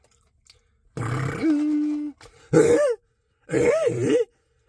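A man's wordless comic vocal noises: about a second in, a groan that slides up into a held note, then shorter yelps that swoop up and down in pitch, with another starting near the end.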